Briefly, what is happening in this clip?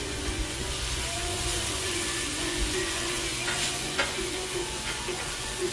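Food sizzling steadily on a Blackstone flat-top griddle, with a metal spatula clicking and scraping on the steel cooking surface several times.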